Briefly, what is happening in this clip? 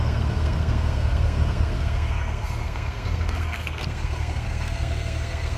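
A Norfolk Southern freight train of trash cars rolling past.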